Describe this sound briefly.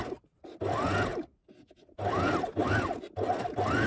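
Brother HF37 sewing machine stitching through fabric in about six short runs, its motor rising and falling in pitch with each run, with brief pauses between.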